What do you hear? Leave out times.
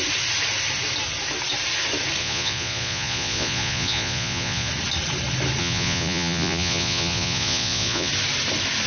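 Chunks of pork sizzling as they are sautéed and browned in a wok, with a steady frying hiss. A ladle stirs them, scraping and clicking against the pan now and then.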